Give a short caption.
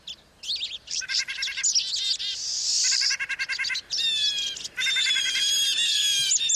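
Busy bird-feeder soundscape of overlapping calls from four species: pine siskins, black-capped chickadees, a nuthatch and a blue jay. The siskins make many varied twitters and wheezy notes.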